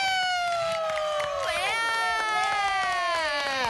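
Mexican gritos: long, high, held yells that slide slowly downward in pitch. A second yell comes in about halfway, overlapping the first, and both fade down near the end.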